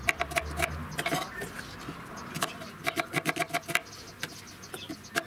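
Kitchen knife slicing a red onion into half rings on a plastic cutting board: quick runs of sharp taps as the blade meets the board, several a second, in three runs with short pauses between them.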